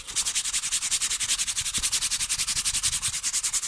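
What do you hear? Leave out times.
A piece of cardboard rubbed and scratched close to a microphone in long continuous strokes, with brief pauses between them.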